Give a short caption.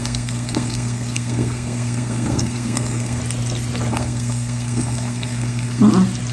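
Pork belly strips sizzling faintly on the griddle plate of a Hamilton Beach electric raclette grill, over a low steady hum.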